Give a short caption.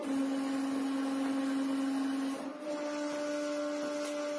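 Hydraulic press pump motor running with a steady, pitched hum and hiss as the ram forces material through a die.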